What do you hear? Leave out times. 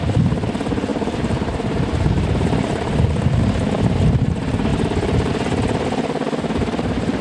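Black Hawk medevac helicopter hovering overhead: steady, loud rotor and turbine noise, with a low rumble that swells and drops away at intervals.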